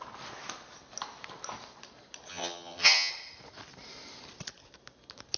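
Webbing straps and plastic buckles of a backpack vacuum harness being pulled and fastened: light rustling with scattered small clicks, and one sharp snap about three seconds in.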